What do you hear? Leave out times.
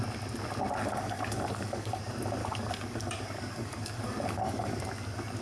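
Water at a rolling boil in a pot, bubbling steadily while pork belly blanches in it, with a few light clicks and knocks from chopsticks turning the meat against the pot.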